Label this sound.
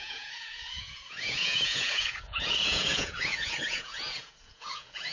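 dog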